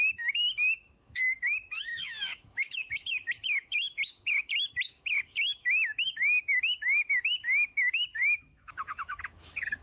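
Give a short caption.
Chinese hwamei (Garrulax canorus) singing: long, loud runs of rapid, varied whistled notes that glide up and down, broken by a few short pauses.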